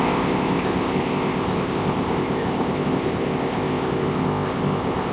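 Several motorcycle engines running at high revs together inside a steel globe-of-death cage, a loud steady drone.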